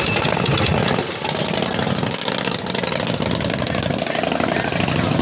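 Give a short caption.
Motorcycle engine running at idle, a fast, even run of firing pulses.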